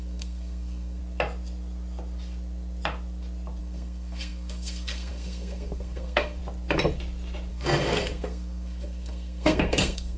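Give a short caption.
Small wooden end-grain blocks clacking and knocking against each other and against metal pipe clamps as they are pushed into place by hand, over a steady low hum.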